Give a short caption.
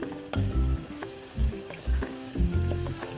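Vegetables and crispy fried chicken sizzling in a white enamel pot as a wooden spoon stirs them, with frequent clicks and scrapes of the spoon against the pot.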